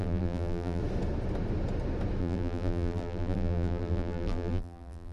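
Steady low rumble of highway traffic and wind in a snowstorm, which drops abruptly to a much quieter hush near the end.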